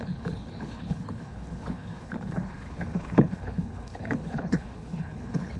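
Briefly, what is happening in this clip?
House sparrows pecking at food on a plate: a busy run of irregular small taps of beaks on the plate.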